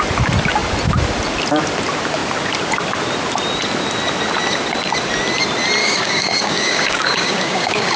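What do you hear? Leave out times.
Small waves lapping against granite shore rocks, with many little splashes, clicks and plops.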